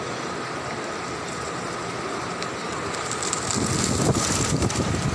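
Steady outdoor background noise with wind buffeting the microphone, the low gusty rumble getting louder about three and a half seconds in.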